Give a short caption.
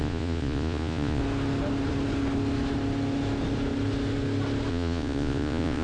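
Motorboat engine running at a constant speed, a loud steady hum that holds one pitch.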